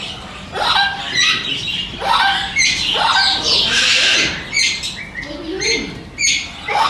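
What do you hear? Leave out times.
Green-cheeked conure chirps and chatter.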